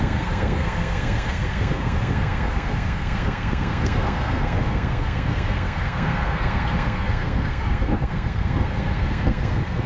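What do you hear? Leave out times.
Steady wind rush buffeting a bike-mounted camera's microphone at racing speed, with road and tyre noise underneath.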